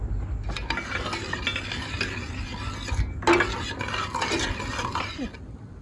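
Metal spoon stirring liquid in a stainless steel saucepan, scraping and clinking against the pan, from about half a second in until near the end. There is a brief break partway through, then a single knock against the pan as the stirring resumes.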